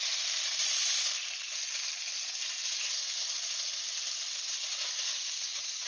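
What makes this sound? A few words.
frying meat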